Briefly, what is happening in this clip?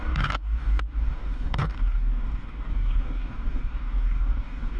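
Off-road trail motorcycle engine running steadily under a heavy low rumble as the bike rides a muddy, rutted lane. Several sharp knocks and clatters come from the bike jolting over the ruts.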